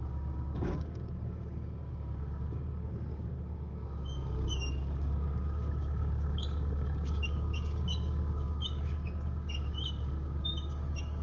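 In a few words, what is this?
excavator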